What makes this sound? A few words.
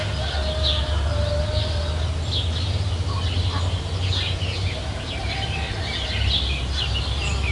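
rooster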